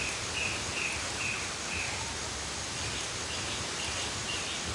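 Tropical rainforest ambience: a steady background hiss with a run of short high calls from an unseen small animal, repeated about twice a second, fading after a couple of seconds and starting again past the middle.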